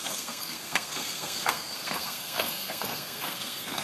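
Wheels of passenger carriages rolling past on jointed track, knocking over the rail joints in a repeated clickety-clack.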